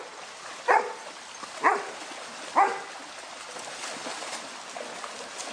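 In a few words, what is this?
dog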